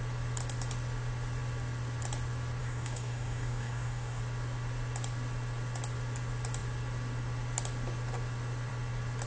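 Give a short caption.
Computer mouse clicking: short sharp clicks, single and in quick pairs at irregular intervals.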